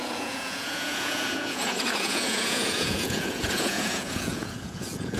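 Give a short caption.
Traxxas E-Maxx electric RC monster truck driving across asphalt.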